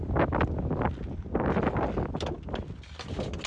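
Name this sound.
wind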